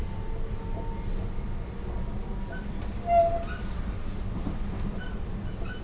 Heemstedestraat, Amsterdam, Netherlands - (296 BI) Metro ride
Binaural recording of a metro ride from Heemstedestraat.
Recorded with Soundman OKM on Sony PCM D100